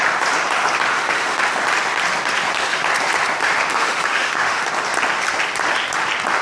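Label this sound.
applause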